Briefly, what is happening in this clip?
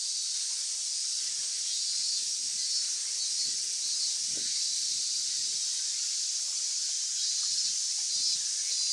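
Steady, shrill chorus of summer insects, with a pulsing texture.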